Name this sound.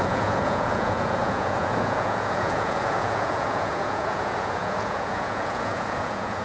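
diesel locomotive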